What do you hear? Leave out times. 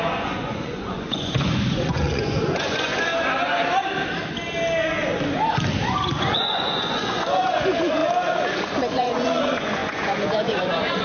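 Volleyball rally in an indoor sports hall: several sharp slaps of the ball being hit, over continual crowd voices and shouts that echo in the hall.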